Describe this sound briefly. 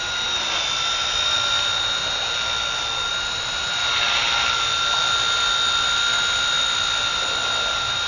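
Blade mCP X micro collective-pitch RC helicopter flying, its motor and rotor giving a steady high whine.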